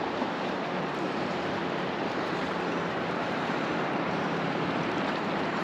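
River current flowing past the bank: a steady, even wash of moving water.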